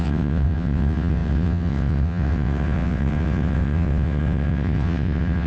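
Wind buffeting a phone's microphone: a loud, steady rumble without any tone.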